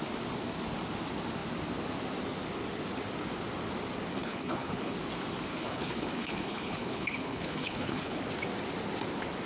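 A tennis rally on a hard court: a string of about six short, sharp ball-strike and bounce ticks from about four and a half seconds in, over steady background noise.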